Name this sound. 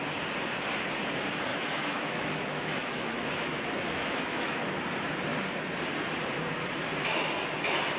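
drum dryer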